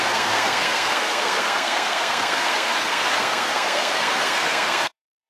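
Rushing whitewater of a river rapid, a steady dense hiss of churning water. Near the end it cuts off abruptly, then comes back in short choppy bursts separated by moments of total silence.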